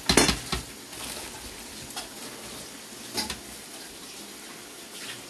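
A few light knocks and clatter in the first second as kitchen items on the counter are handled, then quiet room background with a faint click about three and a half seconds in.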